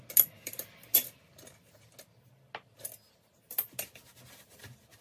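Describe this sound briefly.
Irregular metallic clicks and clinks of hand tools and turbocharger parts being handled during a bench teardown: a wrench on the housing bolts, bolts and parts set down on the bench. A low steady hum runs underneath.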